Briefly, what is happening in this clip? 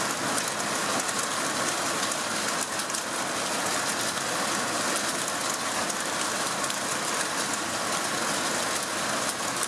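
Hailstorm: hail and heavy rain falling hard and steadily, a dense hiss thick with fine ticks of stones striking.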